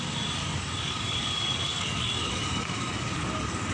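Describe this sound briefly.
Steady road traffic noise from passing cars and rickshaws on a busy street.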